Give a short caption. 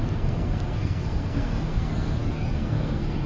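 Steady low rumble of busy ambient background noise, with no distinct event standing out.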